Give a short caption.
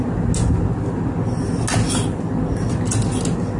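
Hand-winding enamelled copper wire onto a plywood-and-PVC coil former for a passive crossover inductor: irregular light clicks and ticks from the wire and the turning former.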